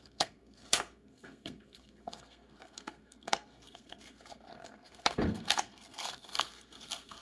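A small pocketknife cutting and prying at a stiff plastic blister pack and its cardboard backing: scattered sharp clicks and snaps of the plastic, with crinkling and tearing of the card.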